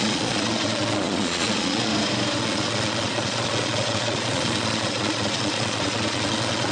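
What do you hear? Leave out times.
Triumph Tiger overhead-valve parallel-twin motorcycle engine running at idle, with the revs rising and falling a few times.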